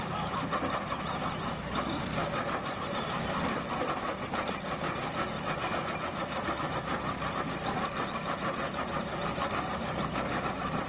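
MB R900 hydraulic drum cutter on an excavator grinding a tree stump: a steady, rapid, rattling grind of the cutting teeth chipping wood, over the excavator's running diesel engine.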